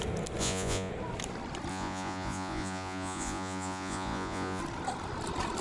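Plastic and foil instant-noodle seasoning sachets being handled and squeezed, making scattered crinkles and clicks over a steady background hiss.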